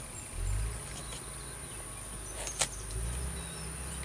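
Outdoor background of a steady, high-pitched insect drone over a low rumble, with a few faint clicks and one sharper click about three seconds in.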